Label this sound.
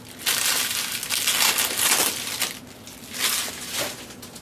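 card pack wrapper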